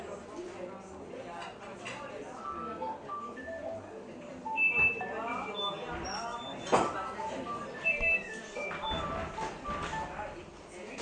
Pl. aux Roues, Auray, França - L'épicerie
FR: Ambiance dans un petit restaurant.
EN: Restaurant ambience.
Recorder : Tascam DR07 internal mics
France métropolitaine, France, February 2022